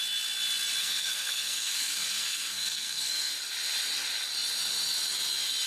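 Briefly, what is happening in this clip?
Handheld circular saw cutting a long straight line through a plastic polyboard sheet.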